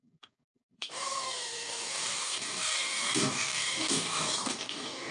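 Sky Viper Nano mini quadcopter's tiny motors and propellers spinning up about half a second in, a high whine that wavers slightly in pitch. There are two sharp knocks in the middle, and the whine cuts out near the end.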